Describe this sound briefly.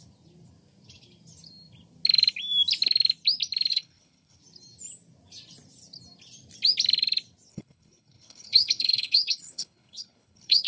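Female ashy tailorbird (prenjak) calling.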